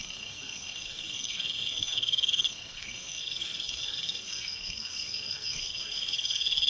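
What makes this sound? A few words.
crickets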